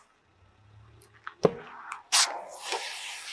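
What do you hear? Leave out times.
A car tyre crushes a small aerosol can of foam. There are a few crackles.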